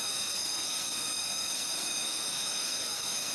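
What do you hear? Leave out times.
Steady forest ambience: an even, high-pitched drone of several pitches.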